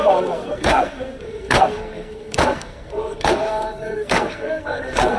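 Men beating their chests in unison in Shia matam mourning, a heavy slap a little more often than once a second, about seven in all. Between the strikes the group chants a lament.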